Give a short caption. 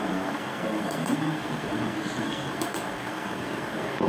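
Computer mouse button clicks.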